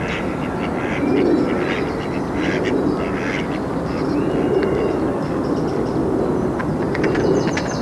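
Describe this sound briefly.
Lakeside park ambience.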